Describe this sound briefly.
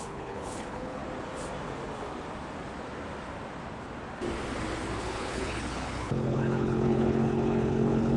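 City street traffic noise.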